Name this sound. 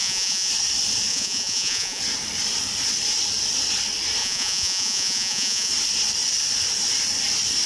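frying food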